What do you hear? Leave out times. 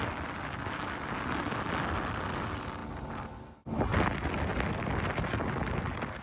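Loud, steady rush of wind buffeting the microphone, with water noise, on a small boat underway across open water.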